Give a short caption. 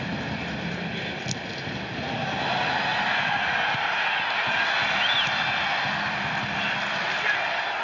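Football stadium crowd noise during open play.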